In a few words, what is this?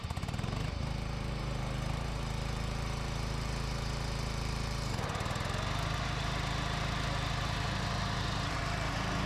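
riding mower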